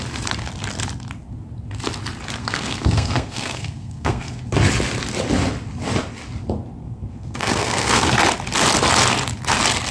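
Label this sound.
packaging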